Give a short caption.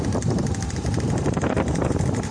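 Small motorcycle engines running steadily while riding along in a group, with wind and road noise on the microphone.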